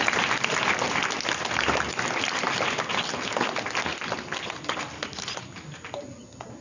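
Audience applauding, a dense patter of many hands clapping that begins abruptly and dies away about five seconds in.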